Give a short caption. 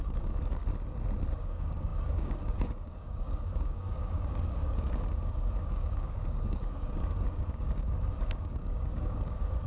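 Wind buffeting the microphone and road rumble while riding a racing bicycle at speed in a bunch, with a steady hum and scattered sharp clicks.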